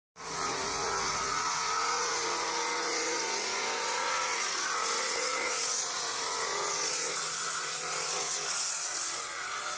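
Handheld electric sander running steadily as it grinds down peeling pool plaster, a steady motor hum with a thin high whine above it.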